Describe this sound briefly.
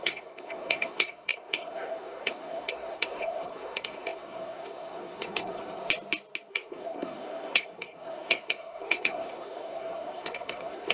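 Large kitchen knife chopping tomatoes on a wooden cutting board.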